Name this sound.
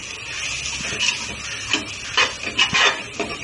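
spatula in pot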